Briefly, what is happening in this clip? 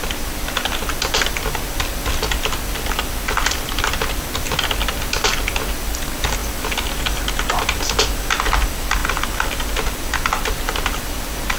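Typing on a computer keyboard: irregular keystrokes in quick runs with short pauses, over a steady low hum.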